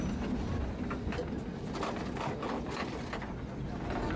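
Vintage Lisbon Remodelado tramcar running on street rails, heard from on board: a steady low rumble, with a run of sharp clicks and knocks from the wheels on the rails between about one and three seconds in.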